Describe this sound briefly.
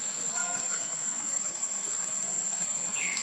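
Insects droning in one steady, high-pitched tone.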